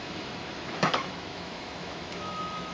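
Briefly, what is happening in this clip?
A handful of sharp knocks and clunks as someone works on the steel stern deck of a moored narrowboat.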